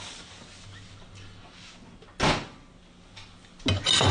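Kitchen microwave door: one sharp clack about two and a half seconds in as it is opened, then a louder bang with a rattle near the end as it is pushed shut.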